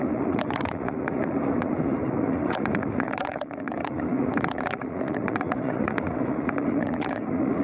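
Car engine and tyre noise heard from inside a moving car: a steady hum, with scattered short clicks and rattles, several of them in a cluster near the middle.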